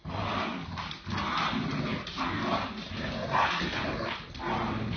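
Dogs growling and barking in play during a tug-of-war over a rope toy, in repeated short bursts.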